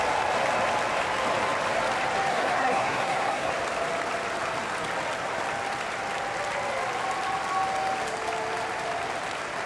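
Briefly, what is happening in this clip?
Large audience applauding, with scattered cheers and whoops.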